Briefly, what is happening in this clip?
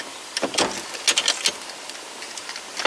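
Irregular sharp clicks and small rattles of a replacement ignition lock cylinder and its key being worked into a Ford F-150 steering column by hand.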